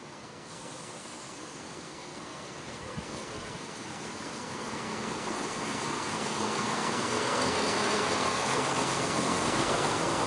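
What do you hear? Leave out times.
Chiltern Railways Class 168 diesel multiple unit passing at speed: underfloor diesel engines running with a steady low note, plus wheel and rail noise.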